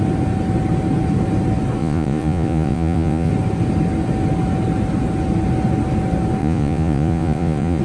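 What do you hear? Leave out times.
Steady in-flight cabin noise of a Boeing 777-300ER climbing after takeoff: the even hum of its GE90 engines and rushing air, with a constant tone running through it.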